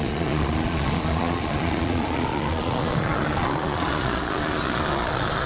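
A high-pressure washer runs steadily, its water jet spraying into the coil of a window air conditioner to clean it.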